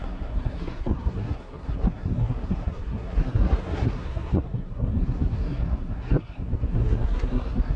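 Wind buffeting the microphone in a loud, gusty low rumble, with the sea washing against the foot of the wall underneath.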